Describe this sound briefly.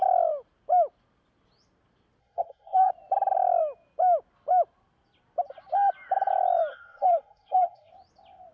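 Spotted dove cooing.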